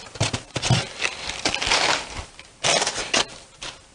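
Plastic-wrapped polystone statue parts being handled in a foam tray: scattered soft clicks and light rustling of the wrapping.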